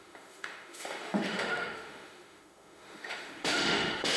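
A loaded 60 kg barbell with bumper plates clanking during clean reps: a few light metal knocks, then two loud bangs about half a second apart near the end, with the plates ringing after them.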